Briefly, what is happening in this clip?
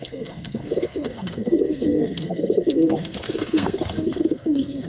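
A flock of domestic fancy pigeons cooing together, many low warbling calls overlapping in waves. A few sharp clicks cut through.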